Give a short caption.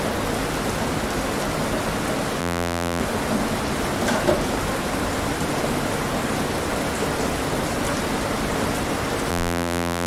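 Steady rain falling: a dense, even hiss with now and then a single louder drop standing out.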